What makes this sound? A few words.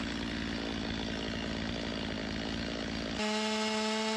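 chainsaw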